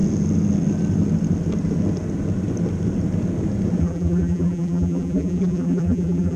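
N-scale model train running past close by: a steady hum and rolling rattle of its motor and small wheels on the rails.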